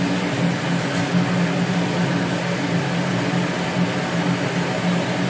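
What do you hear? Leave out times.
A steady hum.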